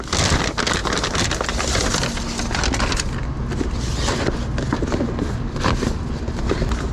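Brown paper bag rustling and crinkling as it is handled and pushed into a bicycle pannier. About halfway through the rustling stops, leaving softer handling sounds with a few light clicks over a low rumble.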